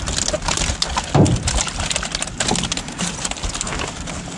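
Quick knocks and rattles of a hoop net and flopping channel catfish against the hull of an aluminium boat, with one loud thump about one and a half seconds in.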